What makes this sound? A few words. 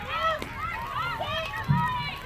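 shouting voices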